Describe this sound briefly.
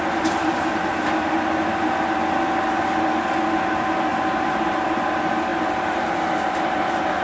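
Mitsubishi Fuso Aero Star (2PG-MP38FK) city bus heard from inside the cabin, its engine running at a steady, unchanging note over a low hum, with a few faint clicks.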